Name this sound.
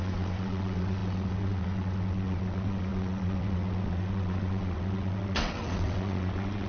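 bulldozer engine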